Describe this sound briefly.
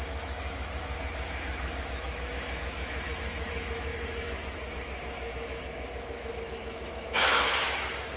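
A train standing at the station with its engine idling.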